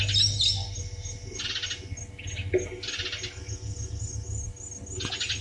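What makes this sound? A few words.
parrot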